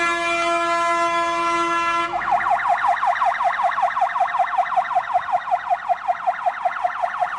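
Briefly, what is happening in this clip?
Fire engine turning out on an emergency call.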